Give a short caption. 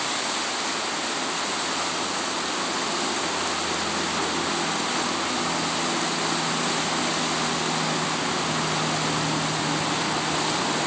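Beaverkill River rapids: fast, high water rushing over rocks in a steady, even roar of white water.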